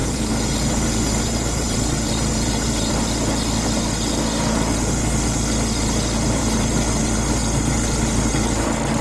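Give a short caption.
Milling machine switched on and running.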